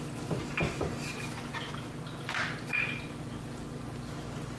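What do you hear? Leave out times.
Wooden rolling pin working chapati dough on a wooden cutting board: scattered light knocks and taps as the pin is rolled, lifted and set down, over a faint steady hum.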